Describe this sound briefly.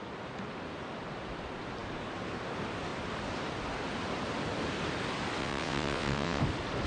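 Whitewater rapids rushing and splashing loudly around a canoe, heard from water level.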